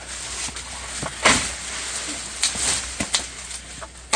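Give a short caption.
Leafy sweet potato vines rustling as they are pulled off the bed and gathered, with four sharp clicks as the stems are cut with scissors.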